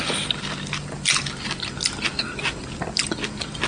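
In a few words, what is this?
chewing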